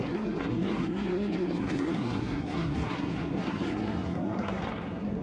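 A Yak-52's nine-cylinder radial engine and propeller running hard through an aerobatic manoeuvre, a steady drone whose pitch sinks slowly.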